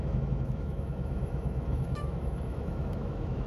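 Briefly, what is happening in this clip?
Steady low rumble of a car idling, heard from inside the cabin, with a single small click late on.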